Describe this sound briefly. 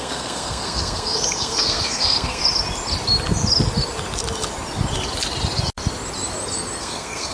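Small birds chirping and twittering in several bursts over a steady outdoor background hiss.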